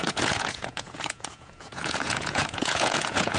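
Plastic mailing envelope crinkling and rustling as it is handled and pulled open, a dense run of sharp crackles with a short lull about halfway through.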